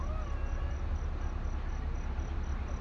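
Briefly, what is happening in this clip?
Steady low rumble of a vehicle on the move.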